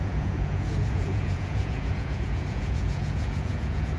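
Steady outdoor noise with a strong low rumble, even throughout and without distinct events.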